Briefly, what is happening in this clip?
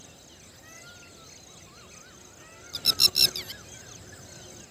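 Red-wattled lapwing calling.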